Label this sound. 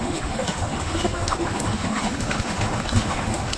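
simmering pot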